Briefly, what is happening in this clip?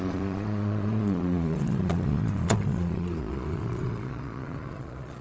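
A motor vehicle passing by.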